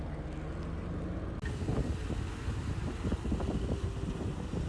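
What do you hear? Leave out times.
Diesel engine of heavy earthmoving machinery running steadily under load, with a few sharp knocks; its pitch rises slightly before the sound changes abruptly to a rougher engine mixed with frequent clanking knocks.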